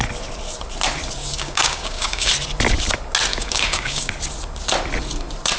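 A deck of tarot cards being shuffled by hand: a quick, irregular run of swishes and taps.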